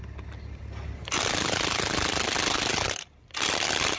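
Parkside PASSP 20 Li A1 cordless brushless impact wrench, set to 400 Nm, hammering on a rusted bolt. A long burst of hammering starts about a second in, there is a brief pause, then a second burst that drops to a lower, steadier level near the end. At this setting the bolt comes loose with no trouble.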